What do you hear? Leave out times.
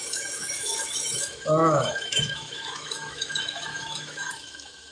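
Metal lathe running with a parting tool cutting into the back of a steel bolt head, used to square the face: a steady motor hum under a high cutting whine with scraping and rattling chips.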